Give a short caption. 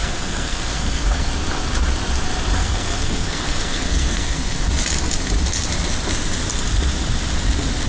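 Whole fish sizzling steadily on a wire grill over a wood charcoal fire as basting sauce is brushed onto them, with scattered sharp crackles from the fire.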